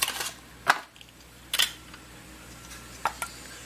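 Metal canning lids and canning gear clinking and knocking as they are taken out: four or so separate short clinks over a low steady hum.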